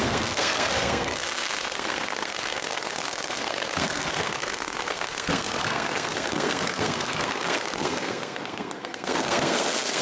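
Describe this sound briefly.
Aerial fireworks show: a dense, continuous barrage of shells and multi-shot cakes launching and bursting.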